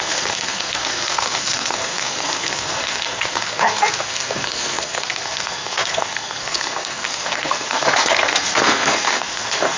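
Outdoor ambience with scattered scuffs and knocks from wrestlers moving and grappling on a wet tarp-covered ring, with a burst of louder scuffling about seven and a half seconds in.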